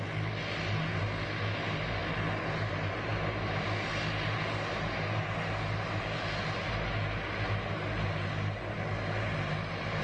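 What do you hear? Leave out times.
Propeller aircraft engines running loudly, with a steady low drone.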